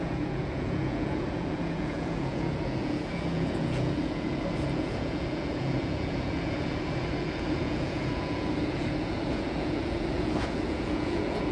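Steady low drone and hum of trains standing at a railway station platform, with a faint steady high tone coming in about two-thirds of the way through.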